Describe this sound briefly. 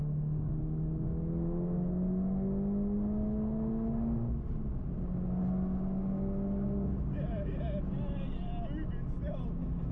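Tuned Mk7 Golf GTI's turbocharged 2.0-litre four-cylinder heard from inside the cabin, pulling under throttle.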